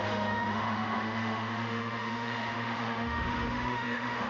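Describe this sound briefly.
Drift cars sliding on a track: engines held high in the revs with tyres skidding and squealing.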